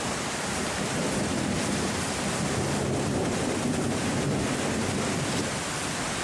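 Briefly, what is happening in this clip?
Heavy rain pouring steadily during a thunderstorm.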